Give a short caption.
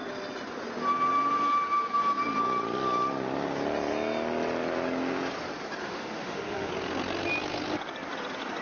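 Busy city street traffic, with motor vehicles running past.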